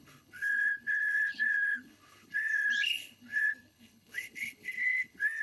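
A whistled tune of clear, held, level notes, several in a row with short gaps between them. About two and a half seconds in there is a brief, sharp rising squeak.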